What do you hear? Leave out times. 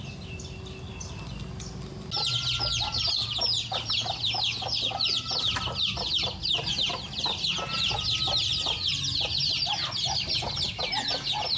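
Chickens clucking over a dense, rapid, high-pitched chirring in the background.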